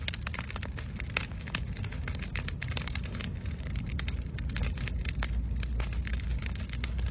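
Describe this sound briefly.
Wood bonfire crackling and popping in dense, irregular clicks over a low rumble.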